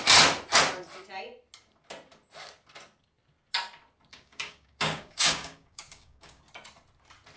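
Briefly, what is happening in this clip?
Short runs of a cordless impact driver and the knocks and clacks of a plastic-and-metal side-by-side door being fitted and handled.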